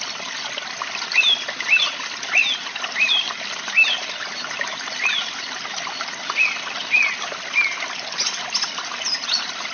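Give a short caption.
Steady rush of falling water from a waterfall, with songbirds chirping over it in several short runs of quick high chirps.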